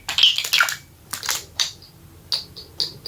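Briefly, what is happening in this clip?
A budgerigar's feet scratching and clicking on sheets of paper, a rapid, crackly patter of small steps.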